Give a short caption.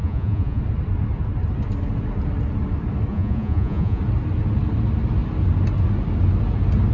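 Steady low rumble of road and engine noise inside the cabin of a 2010 Hyundai Sonata with the 3.3-litre V6, cruising on a highway.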